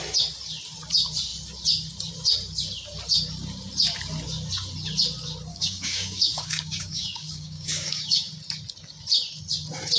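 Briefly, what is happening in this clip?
Several dogs eating from one plate.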